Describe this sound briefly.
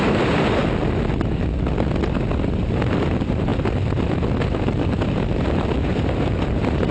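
Freefall wind rushing over a helmet-mounted camera's microphone.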